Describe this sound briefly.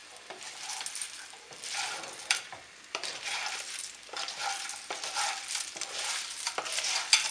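Clams in their shells being stirred with a wooden spatula through breadcrumbs in a frying pan: shells clattering and scraping against each other and the pan in quick, irregular strokes, over the sizzle of the pan on the heat.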